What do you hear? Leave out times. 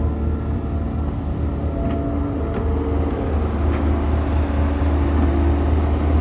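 Kobelco SK120-1 excavator's diesel engine running steadily.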